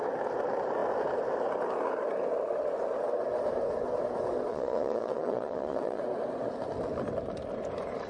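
Skateboard wheels rolling steadily over asphalt, the board pulled along at speed by a husky on a leash; the rolling noise drops away near the end as the board slows.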